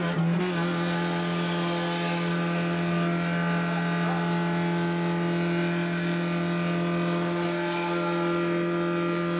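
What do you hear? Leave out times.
Volkswagen Transporter van's engine working hard at motorway speed, heard from inside the cab.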